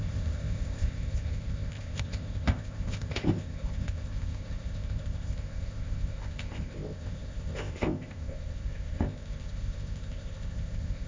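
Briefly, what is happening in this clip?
A vehicle being driven, its engine and road noise making a steady low rumble.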